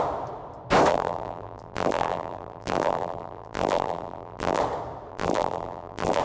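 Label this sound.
pistol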